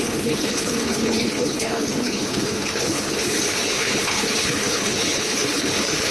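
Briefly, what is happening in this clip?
Sliced onions sizzling steadily in hot oil in an open aluminium pressure cooker, stirred with a metal spoon that knocks lightly against the pot a few times.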